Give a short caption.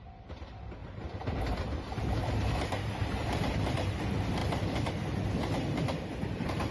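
A passing train's noise fades away.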